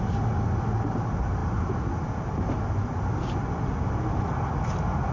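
Steady low rumble and hum of motor vehicle engines, with a few faint clicks and one sharp click near the end.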